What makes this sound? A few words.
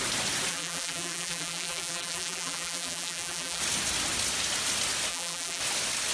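rain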